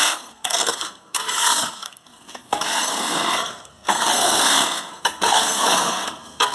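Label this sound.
wet concrete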